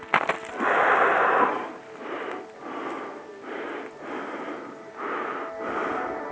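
Quick, wheezy breathing of a hiker climbing in snow, the breaths coming under a second apart. A few sharp knocks and a loud second of noise come near the start.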